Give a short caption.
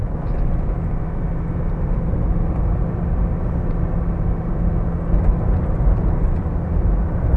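A steady low engine rumble with an even hum, as from a running vehicle.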